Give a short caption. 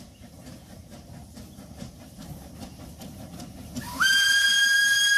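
Narrow-gauge steam locomotive.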